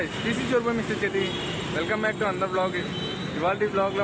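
A man talking, with road traffic in the background.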